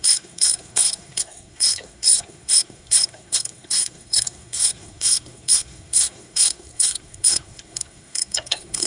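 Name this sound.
ratchet wrench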